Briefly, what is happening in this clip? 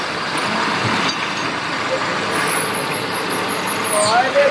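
Steady metal-workshop noise of a drill press machining a cast metal fan part, with voices in the background.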